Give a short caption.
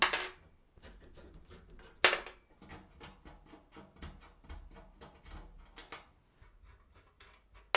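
Rusty sheet-metal and cast-iron parts of an antique potato peeler being taken apart by hand with a screwdriver and spanner: scraping and creaking of rusted screws, with sharp metallic knocks now and then.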